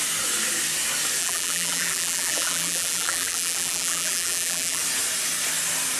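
Kitchen faucet running steadily onto strawberries in a colander in a stainless steel sink: an even, continuous hiss of water.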